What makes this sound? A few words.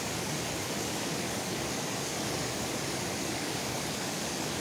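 river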